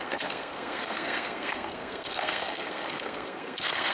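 Shallow muddy stream water sloshing and splashing as a hoe is dragged through the stream bed mud and hands grope in the water, with several sharp splashes, the loudest near the end.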